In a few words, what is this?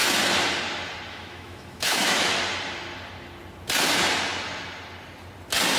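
hammer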